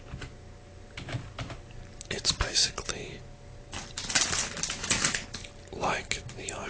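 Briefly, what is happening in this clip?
A man whispering close to the microphone, too soft to make out.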